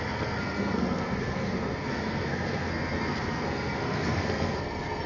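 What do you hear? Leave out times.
Detroit Diesel Series 60 diesel engine and Allison B500 automatic transmission of a 2001 MCI D4000 coach.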